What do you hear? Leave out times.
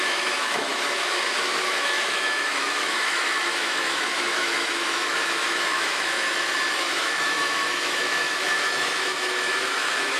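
Electric motor and brushes of a Host Liberator carpet cleaning machine running steadily, with a steady high whine over the motor noise.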